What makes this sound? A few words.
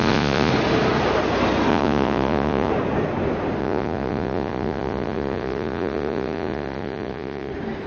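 diesel train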